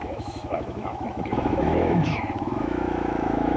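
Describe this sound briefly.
Dirt bike engine under way on a trail, its revs rising and falling again and again as the rider works the throttle, heard from the rider's own helmet camera.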